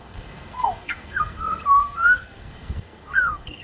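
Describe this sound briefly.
Pied butcherbird singing: a loose series of short clear whistled notes that slide up and down in pitch, coming in runs with short pauses between.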